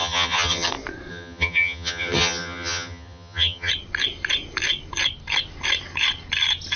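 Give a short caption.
Hacksaw cutting through a lead battery terminal post in back-and-forth strokes.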